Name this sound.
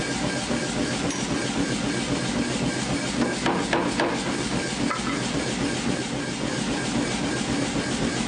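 power hammer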